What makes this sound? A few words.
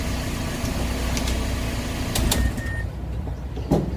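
car engine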